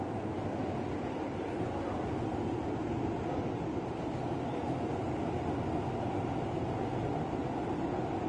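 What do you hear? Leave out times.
Steady rumble and rattle of a New York City Subway L train car running at speed, heard from inside the car.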